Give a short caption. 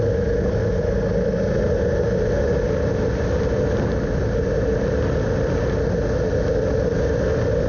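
Motor vehicle engine running steadily at road speed, with road and wind noise.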